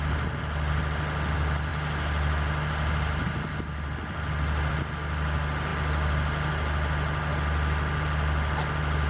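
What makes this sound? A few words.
diesel locomotive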